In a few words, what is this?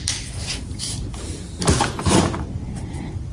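crimping tool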